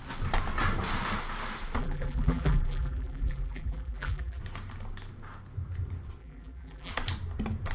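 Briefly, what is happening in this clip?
Upper Deck Ice hockey card packs being torn open by hand, their wrappers crinkling and ripping in an irregular run of rustles and sharp tears, with cards handled and shuffled in between.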